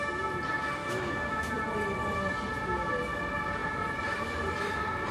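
A siren sounding steadily in the street, several held tones together without rising or falling, over continuous traffic and street noise with faint voices.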